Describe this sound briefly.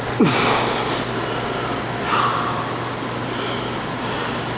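A person breathing hard from exertion.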